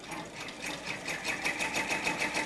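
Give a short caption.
Baby Lock Enterprise ten-needle embroidery machine stitching a lace design at its lowest speed.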